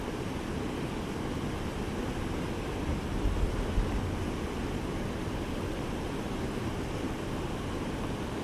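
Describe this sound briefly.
Steady rush of river water spilling over a low stone dam and running through the current.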